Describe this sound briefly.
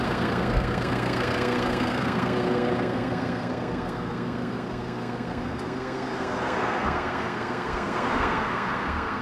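JCB telehandler's diesel engine running as the machine drives off.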